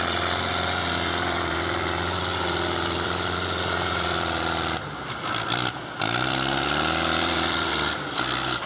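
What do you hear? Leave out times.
Belarus 510 tractor's four-cylinder diesel engine running under load as it hauls a heavily loaded trolley, its steady note slowly rising in pitch.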